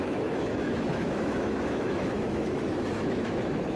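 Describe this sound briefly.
Freight cars of a long mixed freight train rolling past on steel wheels: a steady rumble with clickety-clack over the rail joints and a few faint high wheel squeals.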